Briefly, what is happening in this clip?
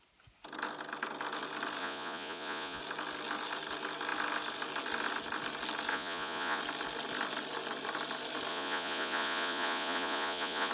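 Maxon electric motor newly fitted to a Fulgurex 050TQ model steam locomotive chassis, running and turning the wheels and valve gear through its gear train: a steady whir.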